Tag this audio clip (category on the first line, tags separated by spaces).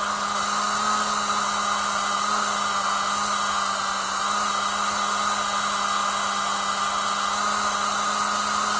Sound effects > Objects / House appliances
Blue-brand Blue-Snowball bubble bubble-machine fan machine motor run turn-off turn-on